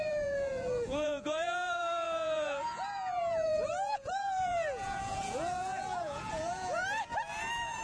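Riders on a Break Dance fairground ride shouting and whooping, several voices overlapping in long calls that slide up and down in pitch.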